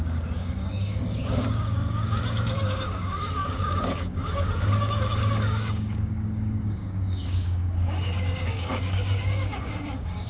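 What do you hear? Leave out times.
Electric motor and gear whine of an Axial SCX10 RC rock crawler, rising and falling with the throttle as it climbs a rock ledge.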